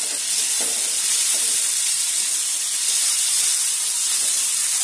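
Onions, garlic and ginger paste sizzling hard in hot oil in a metal wok just after a splash of turmeric water, while a metal spatula stirs and scrapes through them. The sizzle is loud and steady.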